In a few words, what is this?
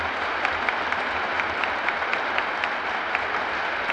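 audience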